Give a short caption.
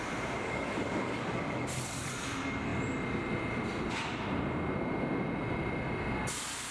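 New York City Subway R68 train pulling into an underground station and braking to a stop: a steady rumble of steel wheels on rail.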